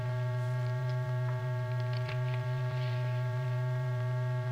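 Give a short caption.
Steady low electrical hum with a few faint scattered clicks: the background noise of an old film's soundtrack.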